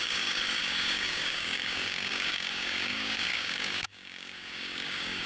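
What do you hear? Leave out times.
Yamaha YZ450F four-stroke single-cylinder dirt bike engine running under changing throttle, its pitch wavering, with wind rush over a helmet-mounted microphone.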